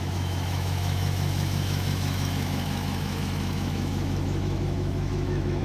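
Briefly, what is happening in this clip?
A 2021 Dodge Charger's 5.7-litre Hemi V8, fitted with an aFe Silver Bullet throttle body spacer and an open cone air filter, idling steadily with the hood open.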